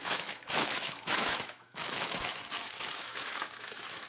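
Clear plastic packaging bag crinkling and rustling in irregular bursts as it is handled and opened to get a new wheel hub bearing assembly out.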